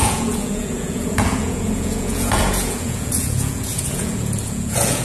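A basketball bouncing on a concrete court: four separate sharp thuds at uneven intervals, the first, just after the start, the loudest.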